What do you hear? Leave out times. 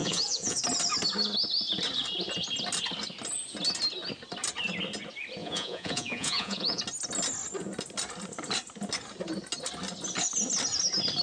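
Handmade miniature hand pump being worked by its thin metal wire handle, giving a run of irregular mechanical clicks and creaks as the handle rocks up and down. Birds chirp in the background.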